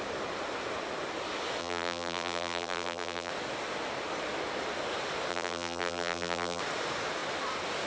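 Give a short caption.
Ocean surf breaking on a sandy beach: a steady wash of waves, with wind mixed in.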